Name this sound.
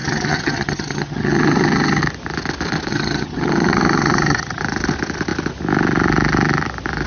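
cat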